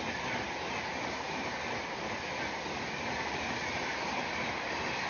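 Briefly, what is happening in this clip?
Rajdhani Express passing at speed.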